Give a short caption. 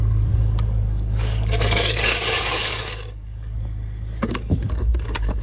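Scattered metal clinks, knocks and scrapes from a steel floor jack and its handle being positioned and fitted, over a steady low hum.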